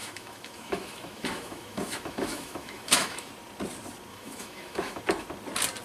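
Plastic zip-top bag rustling and crinkling as pieces of cooked meat are dropped into the flour inside it and the bag is handled, with scattered light clicks and knocks; one sharper knock about two and a half seconds in.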